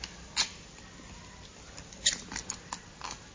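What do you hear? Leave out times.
Irregular sharp plastic clicks and knocks from handling an Ingco RGH9528 rotary hammer: the SDS chuck collar and mode selector being worked while fitting a chisel.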